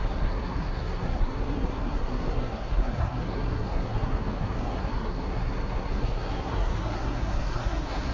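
Steady city traffic noise: a constant low rumble and hiss of vehicles on the road below.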